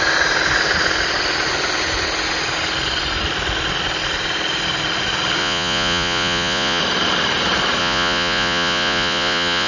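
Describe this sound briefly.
DeWalt 20V Atomic cordless drill running steadily, turning a drill-paddle propeller in the water to push two lashed-together kayaks.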